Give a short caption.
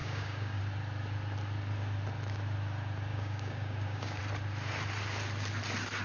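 Ponsse Ergo forest harvester's diesel engine idling with a steady low hum.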